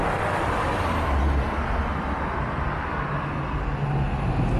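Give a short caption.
Street traffic passing.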